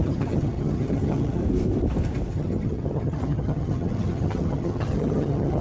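Inside the cab of a moving CF7 diesel locomotive: the engine runs under a steady low rumble while the wheels click and knock irregularly over the rails.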